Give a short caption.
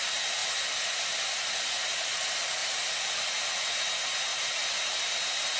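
Handheld hair dryer running steadily: a constant rush of blown air with a faint high motor whine.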